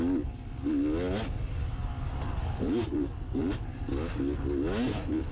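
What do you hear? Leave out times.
Beta 300 RR two-stroke dirt bike engine under way, revving up and down over and over as the throttle is opened and closed, over a constant low rumble, with a few sharp knocks.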